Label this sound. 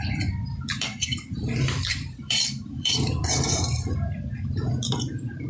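rooster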